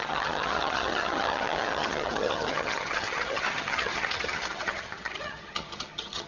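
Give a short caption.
Studio audience laughing.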